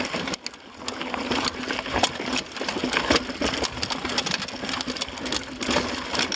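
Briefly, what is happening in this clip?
Mountain bike ridden over rocky dirt singletrack: tyres crunching over loose stones and the bike rattling, with frequent sharp knocks and clicks.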